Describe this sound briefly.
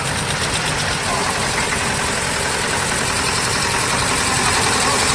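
Old tractors' diesel engines running as a line of vintage tractors drive past one after another.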